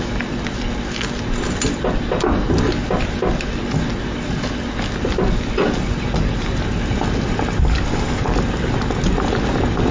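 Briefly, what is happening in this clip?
Stovetop cooking of tteokbokki and ramen.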